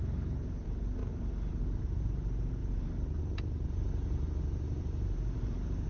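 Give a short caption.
Steady low rumble of a car's engine idling, heard from inside the cabin.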